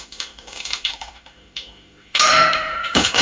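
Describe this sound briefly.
Kitchen utensils being handled at a stainless steel mixer bowl.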